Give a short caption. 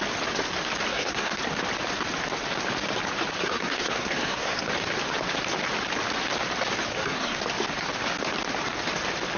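Heavy hail mixed with rain pelting tarmac and parked car bodies: a dense, steady hiss of impacts with many sharp individual ticks standing out.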